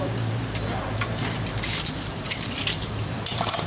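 Crisp fried battered snacks (Korean twigim) being handled in a plastic basket: a few irregular crunchy crackles of the fried crust, the loudest near the end, over a steady low hum.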